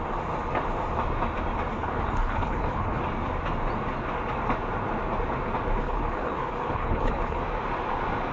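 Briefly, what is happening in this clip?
A passenger train rolling along the track with a steady rumble, heard from a car driving alongside it, with the car's own road noise underneath.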